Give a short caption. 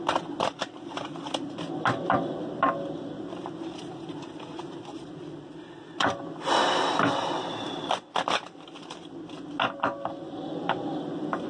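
A deck of tarot cards being shuffled by hand: scattered sharp snaps and clicks of the cards.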